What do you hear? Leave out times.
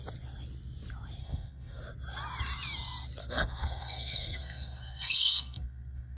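A person's voice making breathy, whispery and wailing noises in short bursts.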